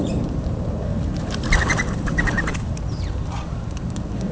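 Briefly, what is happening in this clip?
Birds calling at a backyard seed feeder.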